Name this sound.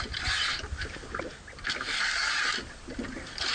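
boat hull water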